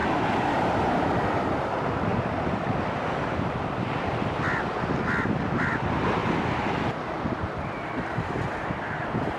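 Sea surf breaking and washing up a sandy beach, a loud steady rush, with wind buffeting the microphone. Three brief calls are heard about halfway through.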